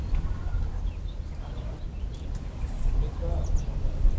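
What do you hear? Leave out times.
Outdoor ambience: scattered short, high bird chirps over a steady low rumble.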